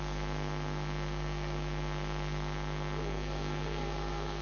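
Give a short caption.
Loud, steady electrical mains hum with a buzzy edge, unchanging throughout.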